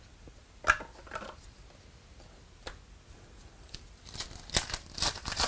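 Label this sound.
card pack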